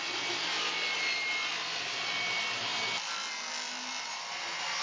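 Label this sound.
circular saw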